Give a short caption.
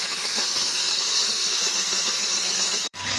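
Electric diamond core drilling machine running, its water-cooled core bit grinding through reinforced concrete, with a steady whine.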